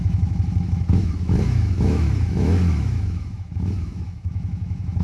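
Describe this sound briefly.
Aprilia RST1000 Futura's V-twin engine through aftermarket twin silencers.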